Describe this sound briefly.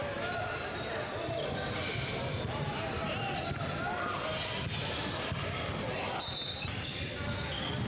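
A basketball bouncing on a hardwood gym floor among many overlapping voices, with the chatter echoing in a large hall.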